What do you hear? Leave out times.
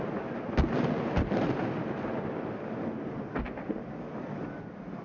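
Large aerial firework shells bursting, heard from several hundred metres away.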